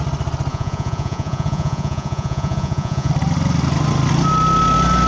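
Yamaha Mio automatic scooter's single-cylinder engine idling, then throttled up from about three and a half seconds in. As the revs rise, a corrugated hose stuck into the engine's cooling-fan shroud starts to whistle like a bamboo flute, its tone stepping higher with the engine speed.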